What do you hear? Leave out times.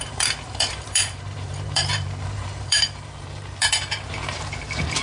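Wooden spatula stirring soaked mung beans into a pot of frying chicken and vegetables. Sharp knocks and scrapes of wood and the glass bowl against the pot come a few times over a light sizzle.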